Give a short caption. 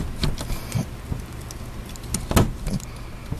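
Hand pop rivet gun being squeezed to set a steel pop rivet in a sheet-steel door plate: a few sharp metallic clicks spread over the stroke.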